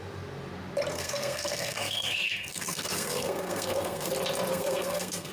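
Kitchen tap turned on about a second in, water running steadily into a metal pot in the sink to rinse it.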